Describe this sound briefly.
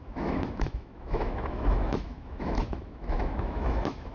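Aerial fireworks display.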